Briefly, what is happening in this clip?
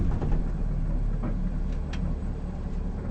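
Steady low rumble and vibration of a Busan Blue Line Park Sky Capsule rail pod running along its elevated track, heard from inside the cabin. A few knocks and jolts break through.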